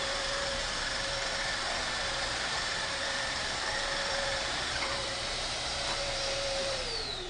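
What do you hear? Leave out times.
Hoover Streamline FH46000 wet-dry floor cleaner running steadily, a constant motor whine over suction noise.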